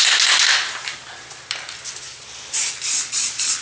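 Aerosol spray paint can rattling as it is shaken, then spray paint hissing out in short pulses, about three a second, starting near the end.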